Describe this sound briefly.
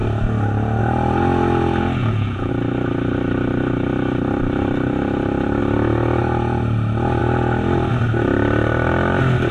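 Quad (ATV) engine idling.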